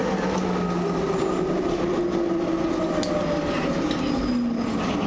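A tram running, heard from inside the car: a steady rumble of wheels on rails under an electric motor whine that slides down in pitch as the tram slows toward a stop.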